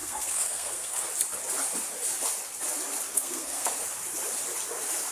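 Steady splashing and churning of pool water around a Boston terrier paddling, with a few small splats.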